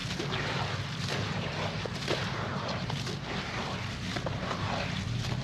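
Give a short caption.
Hands squeezing and crumbling wet, gritty red mud in a tub of muddy water: wet squelching and sloshing, with many small crackles and clicks throughout.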